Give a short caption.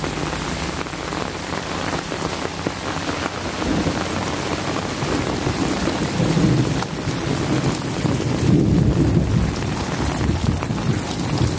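Heavy rain pouring steadily, with thunder rumbling low.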